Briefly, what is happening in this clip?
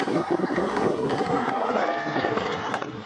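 Skateboard wheels rolling on concrete, a steady rumble.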